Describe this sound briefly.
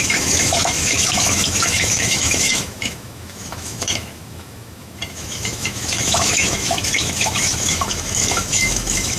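A thin stirring rod scraping and ticking against the inside of a glass jar as shellac flakes are stirred into ethanol.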